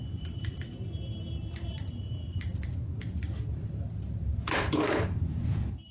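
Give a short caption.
Barber's scissors snipping beard hair in a few short crisp snips over a steady low hum.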